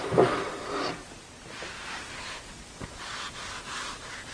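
A steel milling vise scraping and knocking against the mill table as it is lifted off in the first second or so, then a shop rag rubbing across the bare T-slot table.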